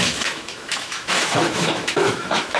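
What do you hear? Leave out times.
A cardboard parcel being unpacked by hand: box flaps and tape scraping and tearing, and plastic air-cushion packing pillows crinkling as they are lifted out.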